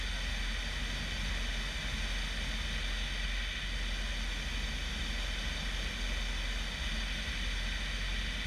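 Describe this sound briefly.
A Bellanca Decathlon's 150-horsepower Lycoming engine and constant-speed propeller running steadily in flight, heard from outside the cabin with wind rushing over the microphone.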